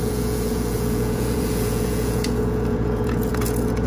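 Powdered electrolyte drink mix pouring from a torn stick packet into a plastic water bottle: a faint steady hiss over a steady low hum, with one light tick about halfway through.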